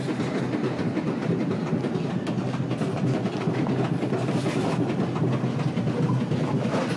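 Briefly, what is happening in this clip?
AMF 8230 bowling pinspotter running: a steady mechanical clatter and rattle.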